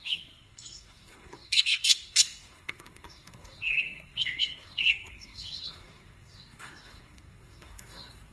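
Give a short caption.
Budgerigars chirping and warbling in quick runs of short, high chirps.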